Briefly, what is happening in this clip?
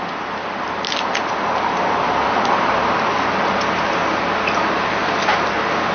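Mantis shrimp shells being cracked and peeled apart by hand: irregular crisp cracks and snaps, a few of them close together, over a steady background hiss.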